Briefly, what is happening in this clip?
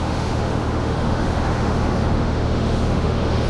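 Steady low engine drone from aircraft or airport ground machinery around a parked airliner.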